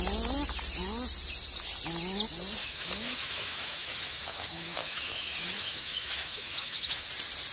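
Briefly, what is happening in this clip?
Rainforest ambience: a steady high-pitched drone of insects.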